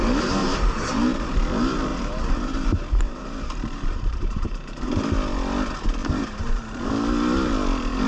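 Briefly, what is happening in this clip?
Husqvarna TX300 two-stroke dirt bike engine revving up and down over and over as it is ridden hard, the pitch sweeping up on each burst of throttle and dropping off between.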